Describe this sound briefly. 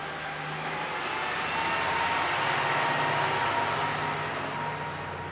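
Train passing by.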